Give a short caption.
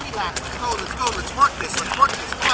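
Track-meet ambience: spectators' voices and short shouts, with a run of quick, sharp footfalls from runners on the track.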